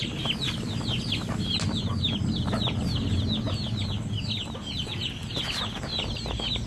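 Chicks peeping without a break, many short falling cheeps each second, with one sharp click about one and a half seconds in.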